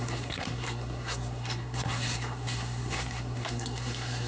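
A few light taps and clicks of trading cards being handled and set down, the sharpest about half a second in, over a steady low electrical hum.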